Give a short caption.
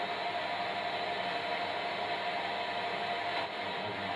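A few light clicks of tools on the tuner chassis.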